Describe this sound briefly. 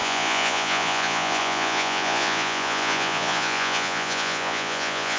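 Tractor engines working hard under ploughing load. The John Deere 6620 pulling a reversible plough grows steadily louder as it draws near.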